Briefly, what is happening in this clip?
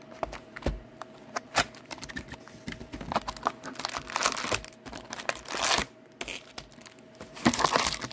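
Plastic wrapping and cardboard crinkling and tearing in irregular bursts, with a few sharp taps, as a sealed box of hockey card packs is opened.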